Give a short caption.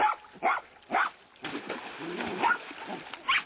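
Jack Russell terriers barking over and over in short, sharp barks.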